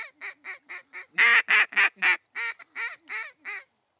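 A run of about a dozen duck quacks, roughly three a second, growing louder toward the middle and then trailing off.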